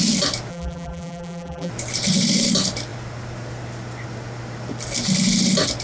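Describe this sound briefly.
Industrial lockstitch sewing machine sewing a sleeve into a suit jacket in short runs.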